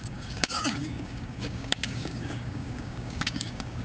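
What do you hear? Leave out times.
Indoor stadium broadcast ambience.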